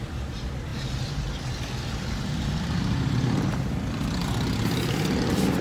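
A vehicle engine idling: a steady low rumble that grows louder about halfway through.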